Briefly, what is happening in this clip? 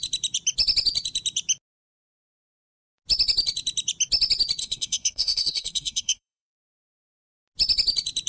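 Whistling duck (belibis) calling.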